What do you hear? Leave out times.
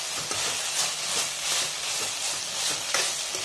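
Veg Manchurian balls sizzling in a thickening soy-chilli sauce in a nonstick wok, with a spatula stirring and scraping through them in frequent clicks.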